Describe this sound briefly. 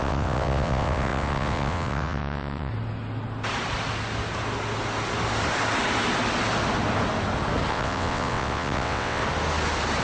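Outdoor ambience with a steady low engine hum.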